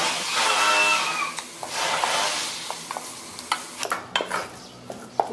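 Wooden spoon stirring thick, sticky sago pearls in a stainless steel pot: a wet churning, with short knocks and clicks of the spoon against the pot that grow sparser in the second half.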